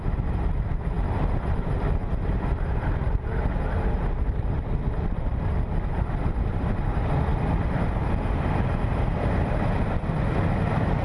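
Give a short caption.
Steady low rumble of a car driving slowly, its engine and road noise heard from on the car itself.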